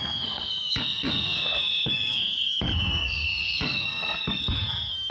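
Fireworks going off: about a dozen sharp bangs at irregular intervals, the loudest about one and two and a half seconds in. Over them run several high whistles that slowly fall in pitch.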